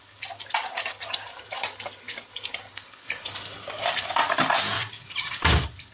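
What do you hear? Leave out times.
Wooden spoon stirring thick tomato sauce in a pot, scraping and knocking against the pot.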